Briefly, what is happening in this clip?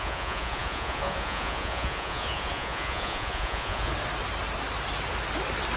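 Steady rushing of flowing river water.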